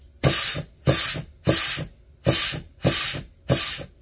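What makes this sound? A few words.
compressed air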